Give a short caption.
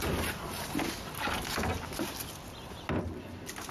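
A wooden tool handle knocking and scraping against the rim of a plastic wheelie bin: a string of irregular knocks.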